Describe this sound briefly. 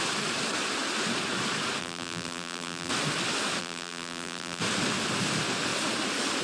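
Steady rushing noise of wind and water on the microphone.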